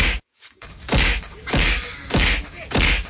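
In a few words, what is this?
blows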